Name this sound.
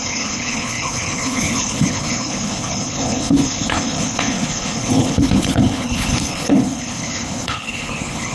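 electric stapler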